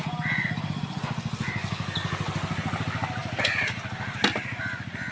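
A steady, low, engine-like throb runs throughout. Over it a bird caws several times, and there are two sharp knocks, one after about four and a half seconds and one just after the end.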